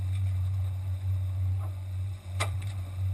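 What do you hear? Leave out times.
Small outboard motor on a fishing boat running steadily, a loud low rumble with a wavering level.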